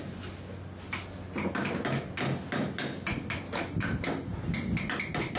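Small hammer tapping a carving chisel into a wooden figure held in a bench vise: a run of sharp knocks starting about half a second in, roughly three strikes a second.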